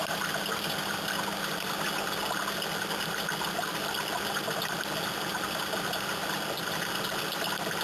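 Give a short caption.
Small frog-figure garden fountain spouting a thin jet of water.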